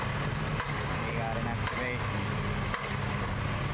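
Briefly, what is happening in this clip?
Heavy-equipment diesel engine running steadily at a boring and drilling site, a constant low drone, with a few faint knocks.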